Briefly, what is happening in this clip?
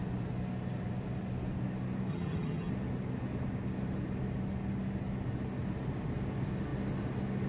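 Steady road and engine noise of a car driving at highway speed, heard from inside the cabin.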